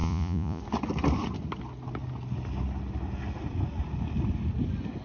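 Wind buffeting the microphone over the low hum of a Honda Civic's engine as the car crawls over a rough stone slope. A few sharp clicks of stones under the tyres come about a second in.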